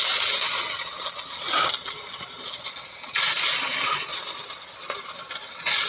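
Lentil-batter fritters frying in hot oil in a small iron kadai: the sizzle flares up suddenly three times as fresh batter is dropped in, then dies down each time. A short sharp knock just under two seconds in.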